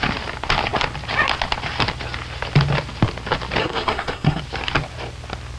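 Pages of a paper magazine rustling and crackling as they are handled and unfolded, a string of irregular crackles and light taps that stops about five seconds in.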